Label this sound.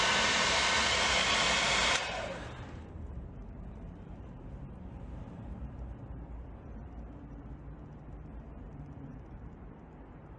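motor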